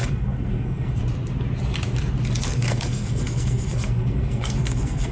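A small piece of powdered bronzing paper being handled and rubbed against the skin of the back of a hand: light, irregular paper rustles in short clusters, over a steady low hum.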